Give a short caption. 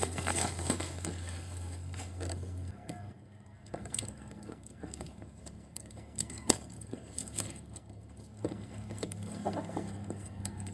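A parcel being unwrapped by hand: plastic wrapping and packing tape crinkling, crumpling and tearing off a cardboard box, in many irregular crackles and rustles.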